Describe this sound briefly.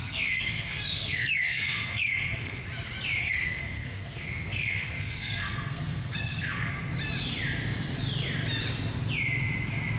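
Birds calling over and over, each call a quick whistle sliding down in pitch, several overlapping, over a steady low hum.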